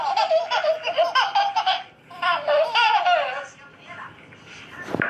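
Baby laughing and squealing in two bouts, the second ending about three and a half seconds in. A single sharp click follows about four and a half seconds in.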